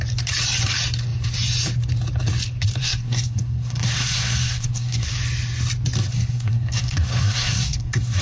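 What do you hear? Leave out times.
A sheet of printed paper being folded and creased by hand: soft rustling and rubbing of the paper with a few faint clicks, over a steady low hum.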